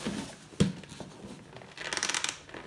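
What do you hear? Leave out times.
Hands fitting a rubber tie-down strap around a plastic ventilation-duct tube: irregular rustling, scraping and short clicks of rubber and hard plastic being handled, over a faint steady hum.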